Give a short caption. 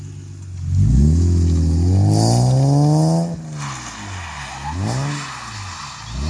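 BMW 328i with a Supersprint race exhaust, its engine revved up and let fall back several times.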